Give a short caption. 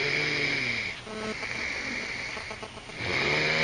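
A sleeping person snoring.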